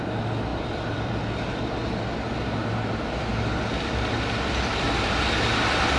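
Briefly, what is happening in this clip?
A container freight train hauled by a JNR Class EF65 electric locomotive passes through a station without stopping.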